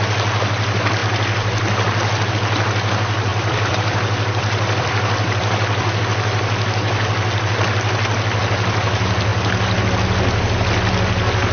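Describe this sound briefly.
Steady rushing water, like a flowing stream, with a constant low hum beneath it and faint held tones that come and go.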